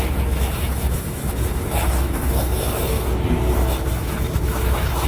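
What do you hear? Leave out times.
Wind rumbling on the microphone over a steady hiss of a garden hose spraying water onto a llama's fleece.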